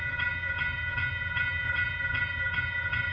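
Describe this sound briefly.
Diesel-hauled push-pull commuter train approaching on the track.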